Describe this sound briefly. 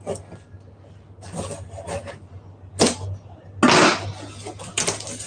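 A cardboard box being cut open with a knife and its flaps pulled open: short, irregular scrapes and rustles of cardboard.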